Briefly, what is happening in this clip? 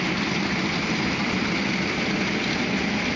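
Heavy rain pouring steadily onto floodwater, an unbroken hiss.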